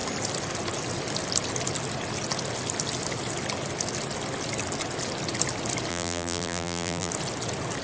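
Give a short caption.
Small waterfall and rocky stream running steadily, a constant rush of water dotted with many small splashes and drips.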